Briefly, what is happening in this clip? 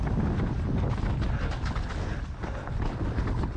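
Downhill mountain bike rattling at speed over a rough, wet trail: a constant irregular clatter of chain, frame and suspension as the tyres hit roots and rocks, over a heavy rush of wind on the microphone.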